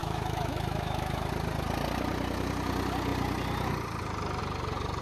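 Farmtrac 60 tractor's diesel engine idling steadily, its note shifting slightly about one and a half seconds in and again about three and a half seconds in.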